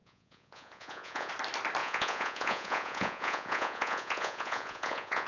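Applause from a small group of people clapping by hand, starting about a second in after a brief hush and carrying on steadily.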